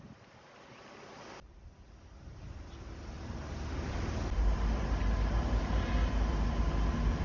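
Outdoor ambience fading in, with wind rumbling on the microphone that grows steadily louder and then holds steady for the second half.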